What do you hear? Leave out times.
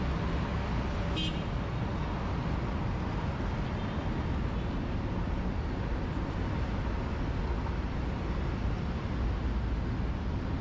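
Steady traffic noise from a busy multi-lane road, cars and motorcycles running past in a continuous low rumble.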